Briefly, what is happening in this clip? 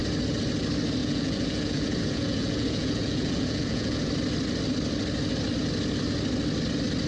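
Twin BDS-supercharged GM 598 cubic-inch (9.8 L) big-block V8 engines of a Cigarette Racing Top Gun 38 offshore boat, running steadily at an even speed with no revving.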